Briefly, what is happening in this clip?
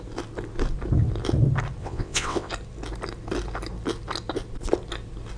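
Close-miked chewing of a mouthful of crispy fried soya drumstick: dense crunching and crackling of the fried coating.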